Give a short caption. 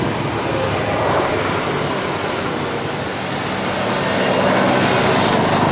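Steady road-traffic noise.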